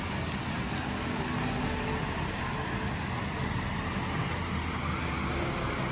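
Steady low rumble of outdoor background noise, with no distinct impacts standing out.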